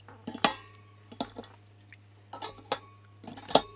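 Plastic spray bottles being set down one after another into a wire metal basket: about six sharp knocks and clinks, the loudest about half a second in and just before the end.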